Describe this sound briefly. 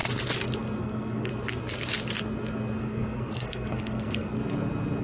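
Daikon rounds sizzling faintly in a frying pan.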